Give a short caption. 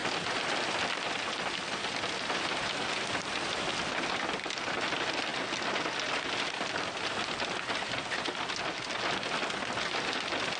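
Small hailstones falling heavily: a dense, steady clatter of countless tiny impacts.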